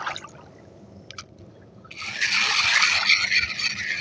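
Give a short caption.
Fishing reel being cranked to bring in a hooked fish on a bent rod.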